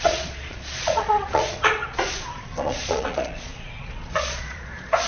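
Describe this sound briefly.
Hens clucking in short, repeated notes while pecking at vegetable peels and chopped greens on a concrete floor, with sharp taps and rustles from their beaks on the scraps.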